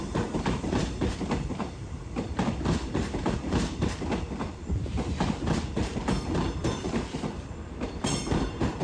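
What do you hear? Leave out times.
Seoul Subway Line 1 electric commuter train rolling over jointed rails, its wheels clattering in repeated groups of clacks as each set of wheels crosses the rail joints.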